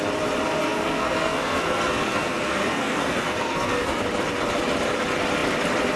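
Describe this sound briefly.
Porsche race car engine heard from inside the cabin, running hard on a racing lap: its pitch climbs under acceleration and drops through braking and downshifts several times, over constant wind and tyre noise.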